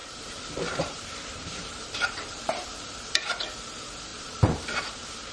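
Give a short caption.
A metal spoon scraping and clinking irregularly against a skillet while stirring and scooping a simmering cream sauce, over a steady sizzling hiss.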